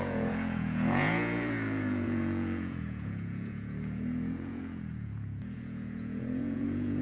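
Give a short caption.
Can-Am Maverick 1000 side-by-side's V-twin engine revving as it pulls away under throttle, the pitch rising and falling in several swells.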